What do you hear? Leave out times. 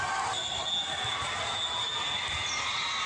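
Busy multi-court gymnasium during volleyball play: a steady din of many voices, with volleyballs being struck and bouncing on the hardwood floor.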